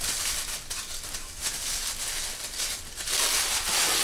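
Tissue paper rustling and crinkling as a small wrapped item is unwrapped by hand, louder for the last second or so.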